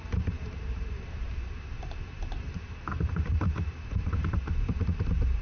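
Typing on a computer keyboard: a single keystroke about half a second in, then a quick run of keystrokes through the second half.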